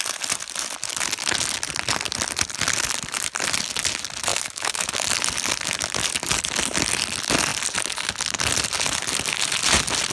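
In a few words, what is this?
crinkling material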